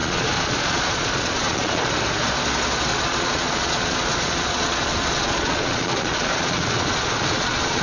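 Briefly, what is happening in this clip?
Pezzolato PTH500 wood chipper, driven by a Fiat 140-90 tractor's diesel engine, running steadily while it chips eucalyptus prunings fed in by a crane grapple.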